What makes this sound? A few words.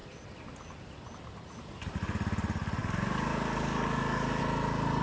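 engine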